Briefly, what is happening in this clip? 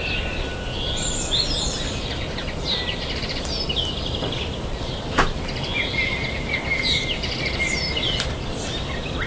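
Several small birds chirping and singing in overlapping calls and trills without pause, over a steady low background rumble of outdoor ambience.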